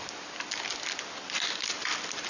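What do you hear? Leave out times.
Irregular small clicks and taps of handling a polyester film capacitor: its wire leads being bent and pushed into the test socket of a handheld component tester. The clicks are scattered.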